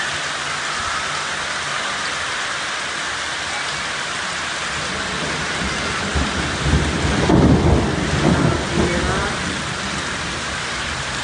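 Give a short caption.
Steady rain falling.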